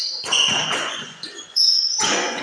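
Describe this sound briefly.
Badminton doubles rally on an indoor court: a string of sharp racket-on-shuttlecock hits and footfalls, with short high-pitched squeaks of court shoes skidding on the floor.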